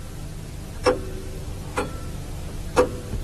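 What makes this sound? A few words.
clock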